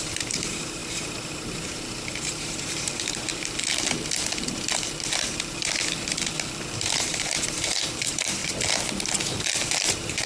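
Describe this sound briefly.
Plastic Rubik's Cube turned quickly by hand: rapid clicking and clacking of its layers as they rotate.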